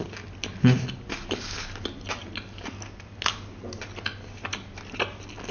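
Close-up biting and chewing of a toasted sandwich: irregular crisp crunches of the grilled bread with wet chewing between them, the loudest bites near the start and about half a second in.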